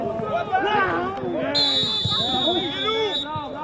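Referee's whistle blown in one long steady blast of about a second and a half, stopping play, over players shouting to each other on the pitch.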